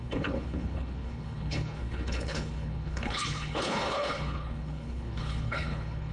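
Metal clinks and knocks from hand tools and a tail light housing being handled at a vise, with a louder clatter of something dropped about three and a half seconds in.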